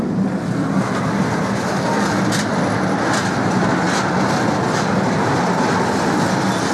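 Ride-on miniature railway train running along its track, heard from aboard: a steady rumble of wheels on rail, with sharp clicks about once a second around the middle.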